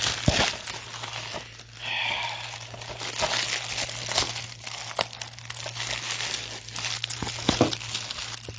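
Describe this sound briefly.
Thin plastic wrapping on a DVD case crinkling and tearing as it is pulled off by hand, with scattered sharp clicks and taps from the case.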